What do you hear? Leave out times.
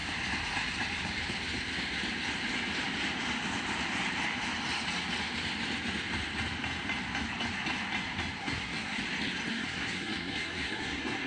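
Freight train's tank cars and pipe-carrying flatcars rolling past: steady noise of steel wheels on the rails with a clatter over the rail joints.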